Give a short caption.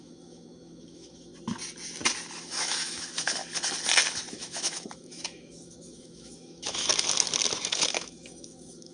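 Paper cornstarch box being shaken out and a plate of chunky cornstarch being handled.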